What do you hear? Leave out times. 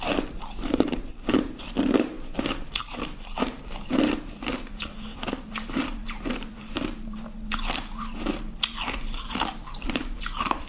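Close-up crunching of hard blue ice blocks being bitten and chewed: dense, irregular cracking bites.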